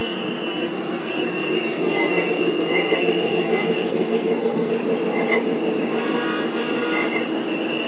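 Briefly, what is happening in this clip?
Freight cars of a model train rolling past on the layout track, a steady rumble of wheels on rail with a few faint clicks, over a steady high whine.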